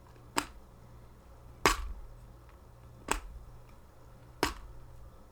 Sound effects > Objects / House appliances
FOLYProp-Blue Snowball Microphone Tic Tac Container, Lift Flap, Open, Close Nicholas Judy TDC
A Tic Tac container lift flap opening and closing.